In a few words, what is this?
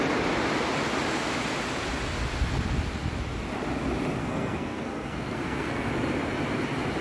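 ocean waves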